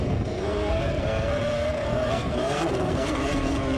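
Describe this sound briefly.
Close-up KTM dirt bike engine being ridden hard, its revs rising and falling over and over as the throttle opens and shuts through the gears.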